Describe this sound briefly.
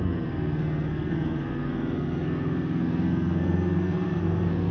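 2009 Mazda BT-50's 3.0-litre four-cylinder turbo-diesel engine held steadily at about 3,000 rpm with the vehicle standing still, heard from the cab.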